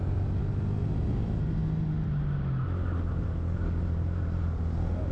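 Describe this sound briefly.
VT250 kart's engine driven hard around a track, heard from on board: its note rises and drops again and again through the lap, over steady wind and tyre noise.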